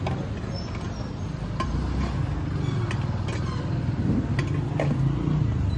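A metal spoon clinks sharply against a steel bowl several times, over a steady low engine hum of street traffic.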